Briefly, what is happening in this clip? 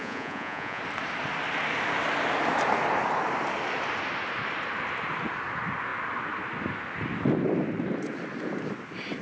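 A car passing on the street.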